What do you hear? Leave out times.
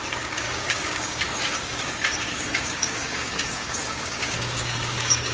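Hay bale elevator running: its electric motor hums steadily while the steel drag chain rattles along the track with frequent sharp clicks, carrying small square bales up into the loft.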